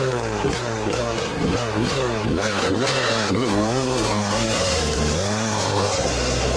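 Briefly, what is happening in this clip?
KTM 450 EXC single-cylinder four-stroke engine revved up and down over and over while the stuck bike is worked up a steep dirt bank.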